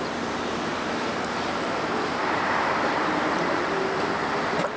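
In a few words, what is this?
traffic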